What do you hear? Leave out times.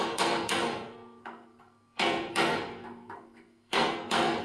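Hammer knocking a retaining clip off a steel fuel tank.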